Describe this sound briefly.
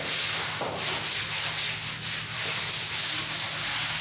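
Cloth duster wiping chalk off a blackboard.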